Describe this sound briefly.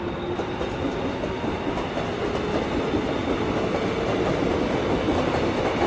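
Korail 311000-series suburban electric multiple unit pulling away, its motor whine rising slowly in pitch as it gathers speed, over wheel-on-rail rumble.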